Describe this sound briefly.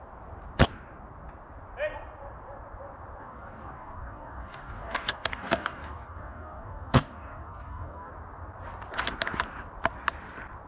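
Airsoft gunfire.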